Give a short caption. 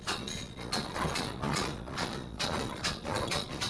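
Sharp metal clicks and knocks from steel scaffold tubes, couplers and formwork tie-rod clamps being worked by hand.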